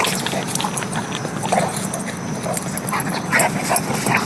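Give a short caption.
Coonhound running and playing on dry ground: faint scattered patter of paws and dog sounds.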